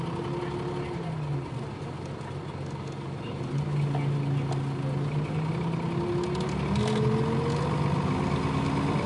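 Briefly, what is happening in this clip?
Nissan Diesel KL-UA452MAN city bus's diesel engine under way.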